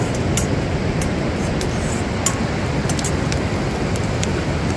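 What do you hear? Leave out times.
Steady rushing noise of wind and flowing river water, heaviest in the low range, with scattered faint ticks.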